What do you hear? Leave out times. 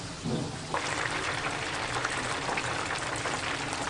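Hot oil sizzling in a deep fryer as battered squid fries.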